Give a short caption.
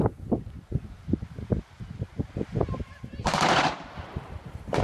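A string of sharp bangs like blank gunfire, irregular and several with a trailing echo.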